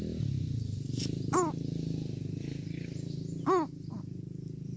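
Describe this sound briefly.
Coucal calling.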